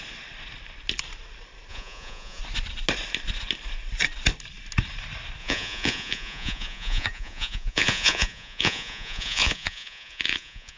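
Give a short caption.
Aerial fireworks launching and bursting in a long, irregular run of sharp bangs.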